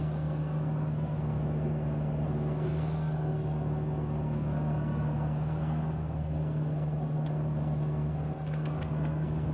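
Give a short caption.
Kubota mini excavator's diesel engine running at a steady speed, over the sound of water rushing through a breached beaver dam.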